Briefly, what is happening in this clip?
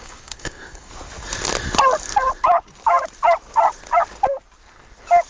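Beagles giving tongue on a rabbit's scent.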